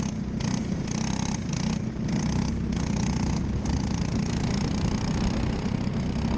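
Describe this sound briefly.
Briggs & Stratton LO206 single-cylinder four-stroke kart engine running under race load, its pitch changing as it speeds up and slows through the corners.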